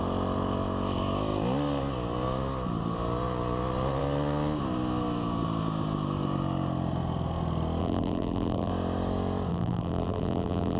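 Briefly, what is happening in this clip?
Honda CRF250X dirt bike's single-cylinder four-stroke engine under way, its pitch climbing and dropping again and again as the rider works the throttle and shifts gears.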